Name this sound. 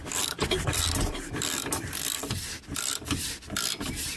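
ratchet wrench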